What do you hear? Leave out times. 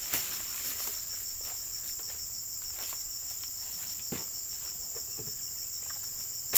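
A steady high-pitched insect chorus over soft rustling, broken by a few sharp knocks from oil palm harvesting work with a long pole tool.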